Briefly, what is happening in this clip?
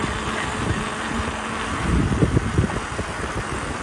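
Steady rushing noise of a bicycle rolling on wet asphalt, with wind on the microphone and a low rumble.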